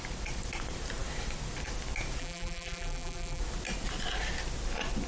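Pages of a paper booklet being flipped: faint, irregular ticks and soft rustles as each page turns.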